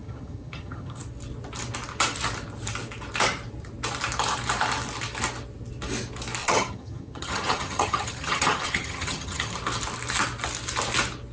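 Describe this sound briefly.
Plastic wrapping crinkling and being pulled off a bottle by hand, with irregular small clicks and rustles and a few sharper knocks.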